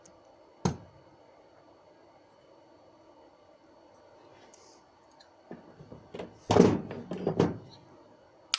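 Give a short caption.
Steel bush parts (a sleeve, cup washers and a bolt) clinking and knocking as they are handled and fitted together by hand.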